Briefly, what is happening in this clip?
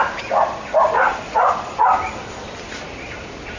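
Hunting dogs baying on a wild boar's trail.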